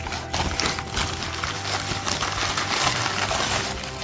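Crumpled newspaper rustling and crinkling as hands pull it open to unwrap a fossil.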